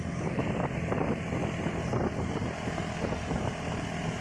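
A vehicle's engine running steadily while travelling along a road, with wind rushing over the microphone.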